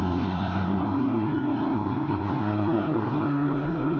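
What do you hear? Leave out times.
Unlimited hydroplane's Lycoming T55 gas turbine engine heard onboard, running steadily under a constant rush of noise.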